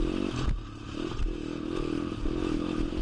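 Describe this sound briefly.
WPB 160R pit bike's single-cylinder four-stroke engine running hard on a motocross lap, its pitch climbing and falling as it is revved up and eased off.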